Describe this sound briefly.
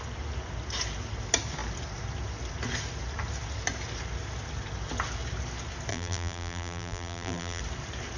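Chicken menudo sizzling in tomato sauce in a nonstick frying pan while a wooden spatula stirs it, scraping and knocking against the pan now and then.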